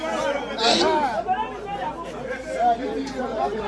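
Many people talking over each other in a crowd, a continuous babble of overlapping voices with no single clear speaker.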